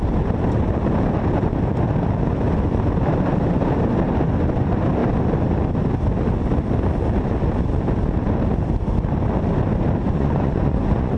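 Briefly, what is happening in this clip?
Car engine accelerating.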